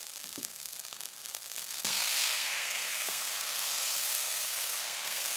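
Fried rice frying in a hot pan with light crackling. About two seconds in, soy sauce hits the bare hot pan and sizzles loudly and steadily as it scorches.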